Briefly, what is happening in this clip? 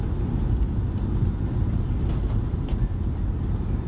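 Steady low rumble inside the cabin of a Boeing 757-200 rolling on the ground after landing. It is a mix of engine noise and the rumble of the wheels.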